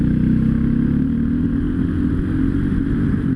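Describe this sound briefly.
Off-road motorcycle engine running steadily as the bike is ridden along a dirt trail.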